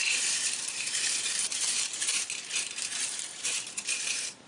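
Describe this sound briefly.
Cornflakes being spooned and scattered onto a ceramic plate, a crisp crinkling rattle in two long spells.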